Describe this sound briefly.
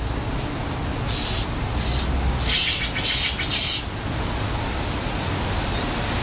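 Steller's jays calling: rapid series of short notes repeated in bursts all through, over a low steady rumble.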